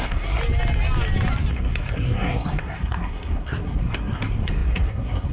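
Several voices of players and spectators calling and shouting across an outdoor baseball field, one call drawn out for a couple of seconds midway, over a low wind rumble on the microphone and scattered sharp claps or clicks.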